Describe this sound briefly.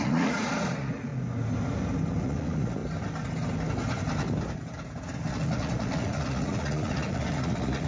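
Classic cars rolling past slowly with engines running.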